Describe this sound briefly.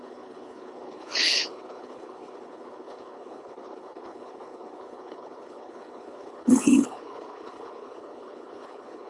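Steady hum of a semi-truck idling, heard from inside the cab.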